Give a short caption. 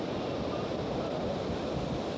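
Ocean surf breaking and washing up a sandy beach: a steady, even rush of waves.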